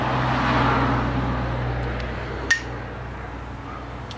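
A single sharp metallic clink with a short ring about two and a half seconds in, from the basting utensil knocking against metal while saucing pork on the grill. Under it a steady low hum that stops near the end, and a broad noise that swells and fades over the first two seconds.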